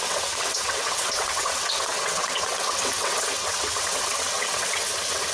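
Sattu-stuffed litti dough balls deep-frying in hot refined oil in a kadhai: a faint, steady bubbling hiss with a few small scattered pops.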